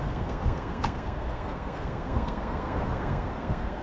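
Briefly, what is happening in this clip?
Steady city street noise with a low rumble, typical of traffic passing.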